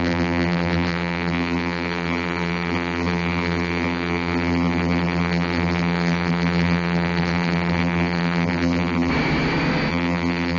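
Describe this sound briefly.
Small camera drone's electric motors and propellers whining steadily in flight: a loud buzz with several steady tones.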